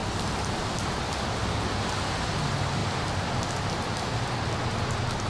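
Steady rain ambience: an even hiss of falling rain with scattered faint drip ticks, over a low steady hum.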